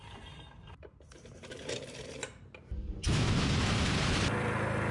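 Metal clicking and rattling as a heavy steel plate spins on an arbor press. About three seconds in, a loud rushing noise starts abruptly. A second later it drops to a steadier machine hum.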